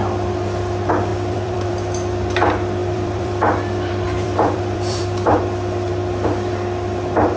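A series of short knocks about once a second over a steady low hum.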